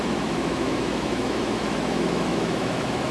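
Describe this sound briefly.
Steady humming, rushing background noise of the kind a fan or air handler makes.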